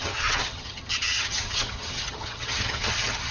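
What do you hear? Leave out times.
Scattered small clicks, taps and rustles of hands handling gearbox parts on a workbench.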